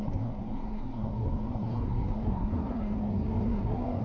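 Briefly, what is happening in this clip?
John Deere S680 combine running steadily, heard from inside the cab: an even engine-and-machinery hum with several steady tones.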